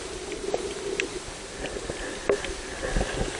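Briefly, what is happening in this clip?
Sea water sloshing and bubbling around a camera moving through and under the surface, with irregular splashes and knocks.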